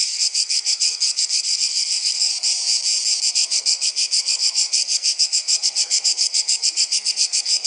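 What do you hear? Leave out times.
A chorus of summer insects calling: a steady, high-pitched buzz made of rapid, even pulses that never lets up.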